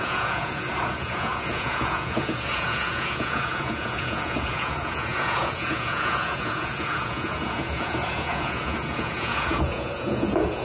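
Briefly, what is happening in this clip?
Kitchen sink pull-out sprayer running steadily, spraying water onto a person's hair and into the sink as the hair is rinsed.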